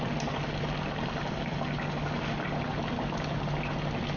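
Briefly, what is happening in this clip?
Malpua batter frying in hot ghee: a steady sizzle with scattered small pops and crackles.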